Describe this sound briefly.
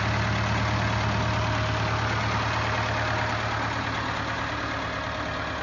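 David Brown 990 tractor's four-cylinder diesel engine idling steadily.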